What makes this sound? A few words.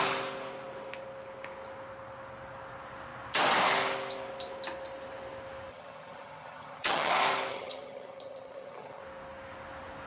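pistol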